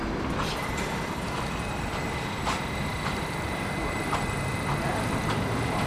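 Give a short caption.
Budd R32 subway train running into and through a station, a steady loud rumble of wheels and traction motors with rail clicks.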